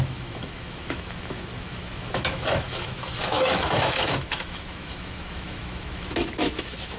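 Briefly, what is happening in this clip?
Metal tools and hardware clinking and clattering as hands rummage through a toolbox and a drawer of nails. The clatter comes in several bouts of rapid clicks with short quiet gaps between them.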